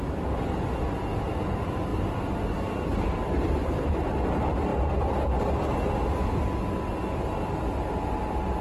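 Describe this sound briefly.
Berlin U-Bahn F90 train running between stations, heard from inside the car: a steady low rumble of wheels on track with a steady whine from its three-phase AC traction drive.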